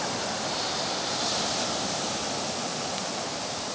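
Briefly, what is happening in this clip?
Surf washing onto a sandy beach.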